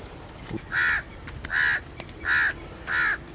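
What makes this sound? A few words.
crow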